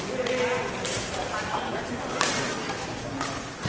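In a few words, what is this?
badminton racket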